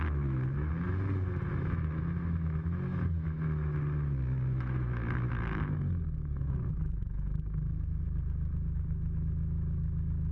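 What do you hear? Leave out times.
Snowmobile engine revving up and down as it ploughs through deep powder, with repeated rushes of spraying snow.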